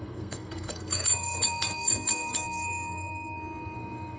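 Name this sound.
desk bell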